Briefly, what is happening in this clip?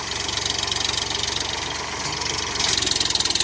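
Tractor engine idling sound laid over toy-tractor footage.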